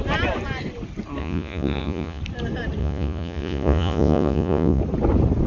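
Wind buffeting the microphone, a steady low rumble, with people talking faintly in the background.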